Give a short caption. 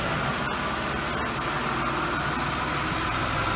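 Vortex turbine rig with a clear acrylic housing spinning, with steady machine noise. Its whine climbs slowly in pitch as the rotor speeds up.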